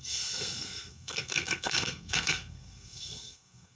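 A brief rustle, then a quick run of about eight sharp clicks or taps of small hard objects being handled, close to the microphone, followed by a faint rustle.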